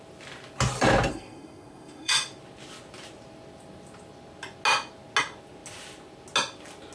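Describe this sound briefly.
A spoon and a steel mixing bowl knocking and clinking against a glass baking dish and the counter as béchamel is poured and spread: scattered sharp clinks.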